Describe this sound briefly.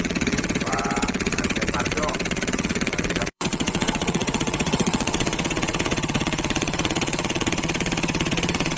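Small fishing boat's engine running steadily under way, one even low note with a fast regular pulse. Brief voices break in now and then.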